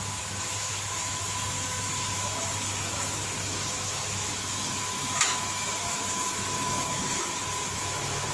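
Steady mechanical hum with a thin, high, steady whine held over it. A sharp click comes right at the start and another about five seconds in.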